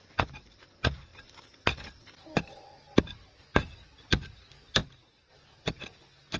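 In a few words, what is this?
knocking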